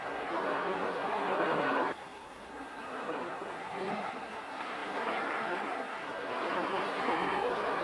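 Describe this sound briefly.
Small surf washing onto a sandy beach, mixed with wind rushing on the microphone, swelling and easing.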